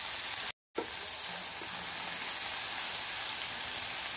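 Sliced onions with crushed ginger and garlic sizzling steadily in hot oil in a frying pan, stirred with a wooden spatula. The sound cuts out for a moment just before a second in.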